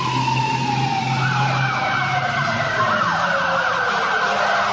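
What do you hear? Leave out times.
Emergency vehicle sirens fading in from silence: long wails sweeping up and down in pitch.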